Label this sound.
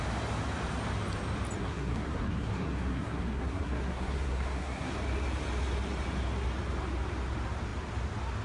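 dog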